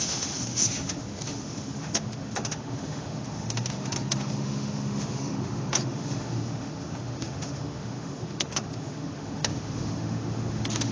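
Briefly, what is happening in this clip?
Car engine and road noise heard from inside the cabin while driving slowly, a low hum, with scattered light clicks and rattles throughout.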